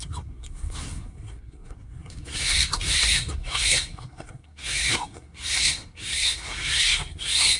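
Close-miked, wet open-mouth chewing of a mouthful of fried pork and rice, with a smack about every two-thirds of a second from about two and a half seconds in.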